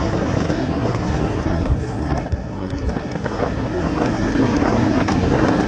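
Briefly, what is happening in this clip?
Dirt bike engine running while riding along a gravel track, heavily covered by wind noise on the microphone, with frequent knocks and rattles from the rough ground.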